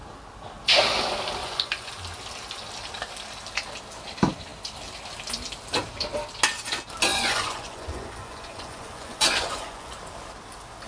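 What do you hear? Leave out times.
Hot oil sizzling in a wok as battered tempeh (tempe mendoan) fries, with a metal spatula scraping and clinking against the pan.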